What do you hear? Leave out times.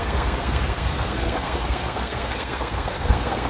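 Steady splashing hiss of a thin stream of water pouring from a stone bridge wall onto the ground, with low wind rumble on the microphone.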